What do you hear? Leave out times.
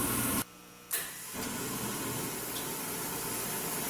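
Converted Beckett oil burner of a waste-oil furnace running just after ignition, a steady roar with a low hum.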